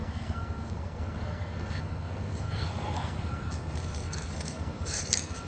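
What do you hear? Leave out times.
The inline-six Detroit DD15 diesel of a 2016 Freightliner Cascadia idling steadily.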